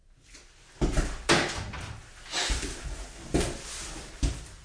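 A series of five thuds, each followed by a scraping or rattling noise, roughly a second apart after a quiet first second, like something being knocked and handled.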